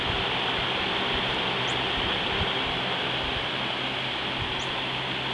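Steady hiss with a low hum underneath, and two faint, brief high chirps about three seconds apart.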